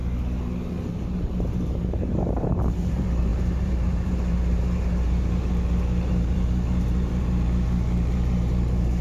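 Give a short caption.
Diesel engine idling steadily with an even low hum.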